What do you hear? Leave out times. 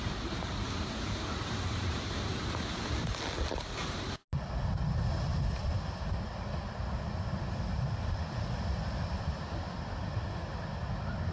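Hurricane-force wind with driving rain.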